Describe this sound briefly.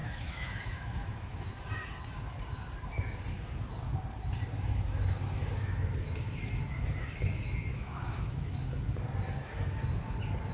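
Forest birdsong.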